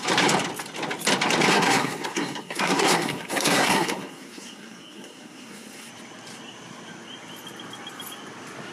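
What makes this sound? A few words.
keys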